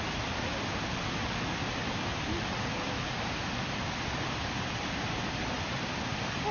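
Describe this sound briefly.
Steady rushing of whitewater: a fast forest river pouring over rocks in rapids below a small waterfall.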